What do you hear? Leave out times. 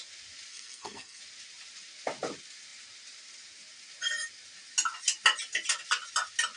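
Pasta sizzling in a frying pan as it is stirred with a spoon, with scrapes and clinks of the spoon against the pan.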